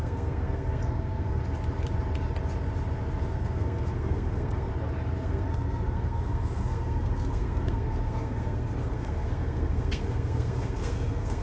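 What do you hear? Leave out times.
Steady low hum of the Noto Railway train's diesel engine heard inside the passenger cabin.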